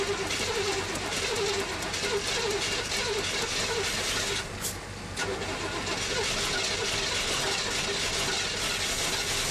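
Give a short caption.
Starter cranking the cold Chevy 350 V8 on a newly changed battery, with a steady pulsing rhythm, after the truck has sat for about eight months.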